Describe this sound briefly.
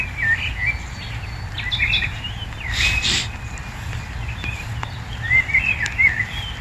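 Wild birds singing in a chorus: many short chirps and trills scattered throughout, over a steady low background rumble.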